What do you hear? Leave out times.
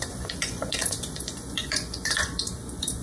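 Irregular crackling and popping of freshly fried tempura draining off hot oil, with light clicks as chopsticks set pieces onto a metal wire draining rack.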